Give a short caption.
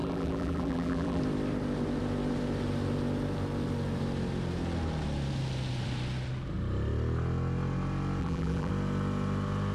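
2023 Tohatsu 6 hp four-stroke outboard running steadily at high throttle with no bogging down, the sign that its cleaned carburetor and new fuel filter have cured the fault.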